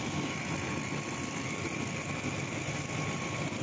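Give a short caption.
Soya chunk manufacturing machinery running steadily: a continuous mechanical drone with a thin steady hum on top.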